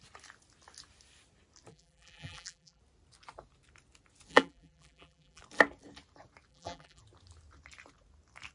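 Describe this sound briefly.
A dog biting and chewing a soft homemade dog muffin with moist, wet mouth sounds. Several sharp, loud clicks stand out.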